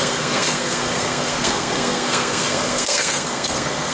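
Light clicks and taps of a cake server and a plate against a metal baking tray, with one sharper tap about three seconds in, over a steady low hum.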